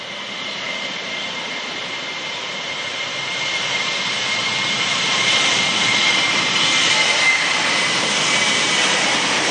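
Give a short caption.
Boeing 737-800's CFM56-7B turbofan engines at takeoff thrust during the takeoff roll.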